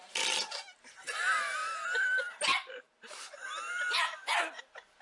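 A small terrier barking and yipping in two rough stretches of high cries, with a short noisy burst just before and a sharp crack between them.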